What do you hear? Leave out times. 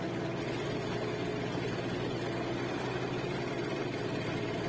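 The engine of a river sand-pumping boat running steadily at an even speed, loud and unbroken.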